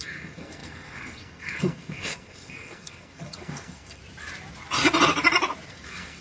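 Boys making short muffled vocal sounds while holding sour lemon in their mouths, then a louder, wavering vocal outburst about five seconds in.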